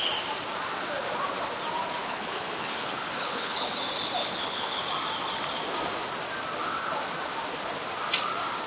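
Outdoor ambience with a steady hiss and distant birds calling in drawn-out notes, and one sharp click about seven and a half seconds in.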